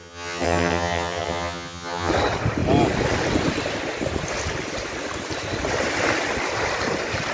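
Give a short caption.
Small waves breaking on a sandy shore, with wind rushing on the microphone; in the later part, water splashing around the legs of a man in chest waders wading out into the shallow sea.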